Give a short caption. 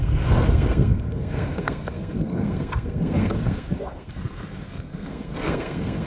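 Wind buffeting an action camera's microphone during a downhill ski run, with skis sliding over snow, rising and falling through the turns.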